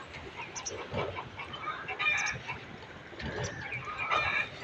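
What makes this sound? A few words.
chicken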